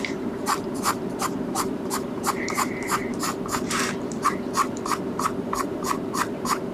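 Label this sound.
coloured pencil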